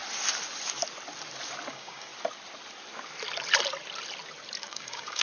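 Water pouring and splashing from a tipped plastic bucket into a pond as caught fish are released, with a few louder splashes over a steady trickle.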